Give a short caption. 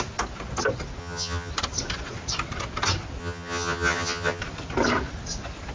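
Bamboo poles and strips tapping, knocking and clattering as they are handled and tied onto a bamboo frame: a string of light clicks and taps.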